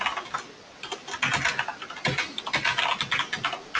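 Typing on a computer keyboard: quick runs of keystrokes, a few at first, a short pause about half a second in, then faster bursts.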